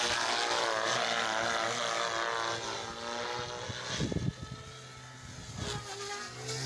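SAB Goblin 380 electric RC helicopter in flight, its rotor and motor whine loud as it passes close, then falling in pitch and fading as it flies away. It grows louder again near the end as it comes back.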